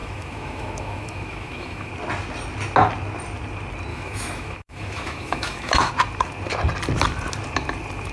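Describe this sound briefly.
A ladle knocks and scrapes lightly against a metal pressure cooker while meat is stirred.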